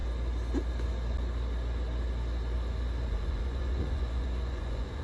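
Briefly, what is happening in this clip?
Steady low rumble, with a few faint, brief rustles from a cardboard box being turned in the hands.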